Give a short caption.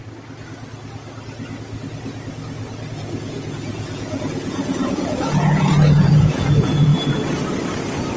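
Diesel-electric locomotive hauling a passenger train approaches.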